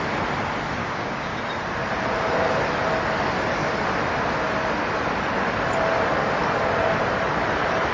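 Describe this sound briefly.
Jet airliner engine noise: a steady rumble.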